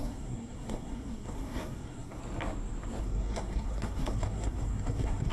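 Small magnetic balls clicking and snapping against each other as hands pull a flat pattern of them apart and re-form them into a chain. The clicks come irregularly and grow thicker in the second half.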